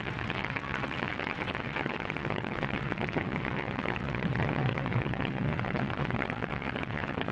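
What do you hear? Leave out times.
Rain falling steadily, a dense, even patter of drops.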